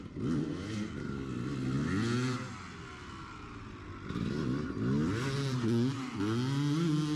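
Dirt bike engine revving up and easing off again and again as it is ridden hard around barrels, its pitch falling sharply a few times in the second half as the rider shifts or rolls off the throttle into the turns.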